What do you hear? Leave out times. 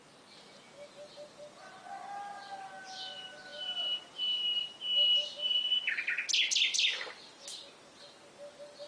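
Nightingale singing: four loud phrases of fast repeated notes, long held whistles and buzzy runs.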